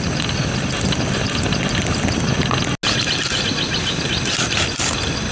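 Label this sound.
outdoor ambience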